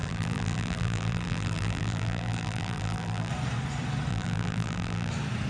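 Steady town ambience: a low, continuous rumble of distant road traffic.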